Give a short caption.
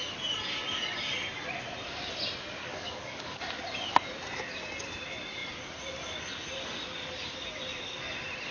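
A mixed chorus of birds calling outdoors, with many short repeated chirps and trills.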